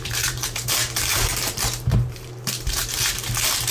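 Foil wrapper of a trading-card pack crinkling in several irregular bursts as hands open it and handle the cards, over a low steady hum.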